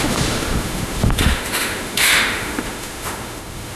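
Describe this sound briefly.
Footsteps on old, rotted wooden railway ties: a few scattered knocks and brief scuffs of shoes on wood and loose debris, fairly quiet.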